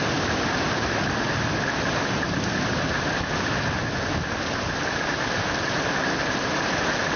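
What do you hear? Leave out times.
Heavy rain pouring steadily in a thunderstorm.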